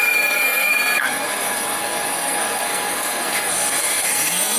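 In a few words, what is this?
CNC router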